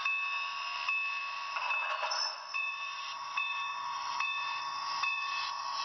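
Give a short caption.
Sound of the Paragon3 sound system in an HO scale Broadway Limited C&O L-1 Hudson steam locomotive, played through the model's onboard speaker. A locomotive bell rings in regular strokes over steam chuffs.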